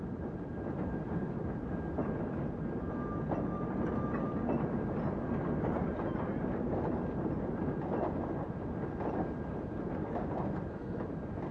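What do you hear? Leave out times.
A rake of colliery-waste wagons rolling under gravity.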